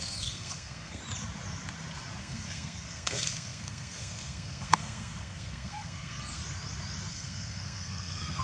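Outdoor ambience among the trees: a steady low rumble and a high hiss, with a few faint high chirps and a single sharp click about five seconds in.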